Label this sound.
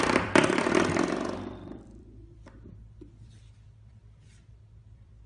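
door stop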